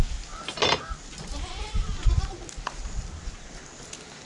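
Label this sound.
goat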